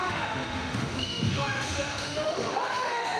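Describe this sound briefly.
Live indoor basketball game sound: a ball bouncing on the hardwood floor, sneakers squeaking and players shouting, echoing in the gym.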